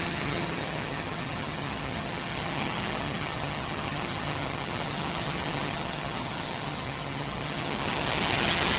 London Borough of Hackney, Greater London, UK - Storm 'St Jude', sycamores, gusts and a magpie
The biggest storm in London for years was named 'St Jude' - the patron saint of lost causes. This was recorded from my back window. Most of the sound is wind blowing through two high sycamore trees - some intense gusts followed by a minute or three of relative quiet was the pattern. Planes were still flying over into Heathrow and magpies seemed untroubled.
October 2013